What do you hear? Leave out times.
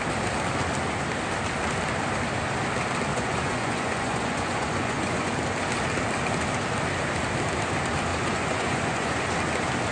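S gauge model freight train rolling past on the layout track: a steady rolling noise of many cars' wheels running over the rails.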